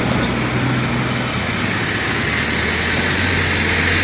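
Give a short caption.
Heavy diesel machinery running.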